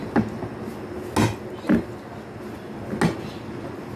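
Eating by hand: about five short, sharp clicks and knocks, the loudest about a second in, as grilled fish is picked apart on a plate and chewed.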